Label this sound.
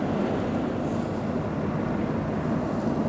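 car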